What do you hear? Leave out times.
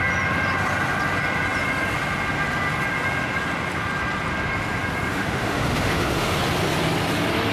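A Dutch fire engine's siren sounding as it drives away, with traffic and engine noise.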